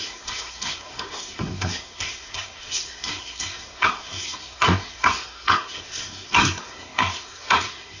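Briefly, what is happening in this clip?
Kitchen knife chopping green onion on a wooden cutting board.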